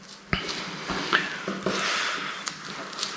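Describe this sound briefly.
A single thump as a deer shoulder is turned over on the cutting board.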